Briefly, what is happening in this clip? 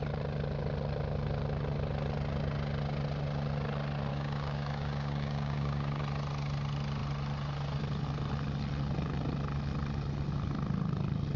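Helicopter rotor and turbine engines running loudly and steadily as it comes in to land.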